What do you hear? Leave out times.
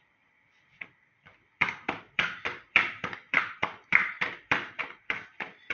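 Roti dough being patted and slapped by hand.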